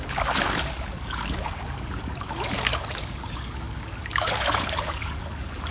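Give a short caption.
Shallow river water running over a gravel bed.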